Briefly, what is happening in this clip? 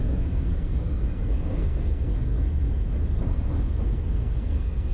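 Double-stack intermodal container cars rolling past, their wheels running steadily on the rails, with heavy wind buffeting the microphone throughout.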